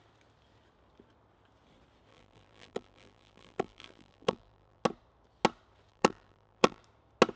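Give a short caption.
Wooden mallet striking the wooden legs of a hewn log saw horse, driving them into their holes.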